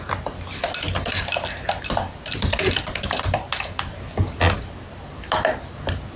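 Typing on a computer keyboard: a quick run of keystrokes for a few seconds, then a handful of single key presses spaced out.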